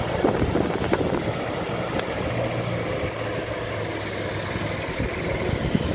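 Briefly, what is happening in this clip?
Mahindra Thar 4x4's engine running steadily as the vehicle ploughs through floodwater, heard from a distance.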